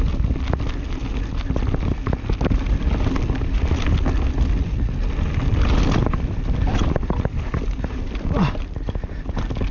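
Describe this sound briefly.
Mountain bike descending a rough trail at race speed: wind buffeting the microphone over a steady low rumble of tyres on dirt, with frequent knocks and clatters from the bike over bumps.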